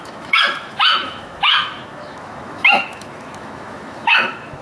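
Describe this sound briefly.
Samoyed puppy barking at a cat: about eight short, high-pitched yaps, each dropping in pitch, coming at irregular intervals.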